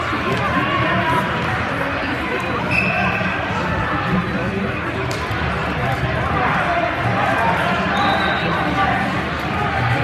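Many people talking at once in a large hall, a steady murmur of overlapping voices with dull low thumps underneath.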